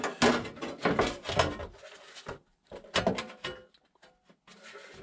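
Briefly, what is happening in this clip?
A thin steel repair panel being shifted and pressed into place against the van's floor metal: irregular knocks and scrapes of sheet metal on metal.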